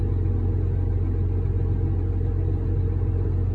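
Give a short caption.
New Holland T8030 tractor's diesel engine running steadily, heard from inside its cab as a constant low hum.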